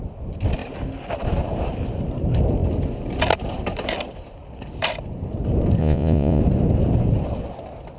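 Specialized Big Hit downhill mountain bike rolling fast over a dirt trail, heard from the rider's helmet: a rough rumble of tyres and wind on the microphone that fades twice, with a few sharp clacks as the bike rattles over bumps, the clearest about three and four and a half seconds in.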